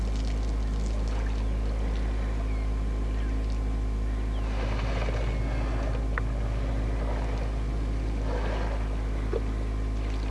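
Steady low rumble of outdoor ambience with soft rustling now and then, and two faint sharp clicks, one a little past halfway and one near the end.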